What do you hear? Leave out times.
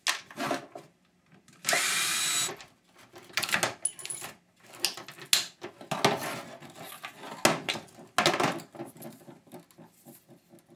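A power drill/driver backs screws out of a pressure-washer spray gun in short runs, each starting with a rising whine. Irregular clicks and rattles of plastic parts being pulled apart follow.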